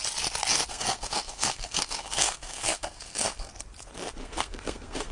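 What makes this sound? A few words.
crisps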